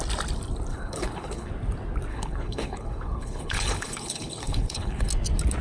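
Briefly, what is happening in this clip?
Water sloshing and splashing around a paddleboard, starting with a fish splashing in a landing net at the board's side, under a heavy low wind rumble on the microphone.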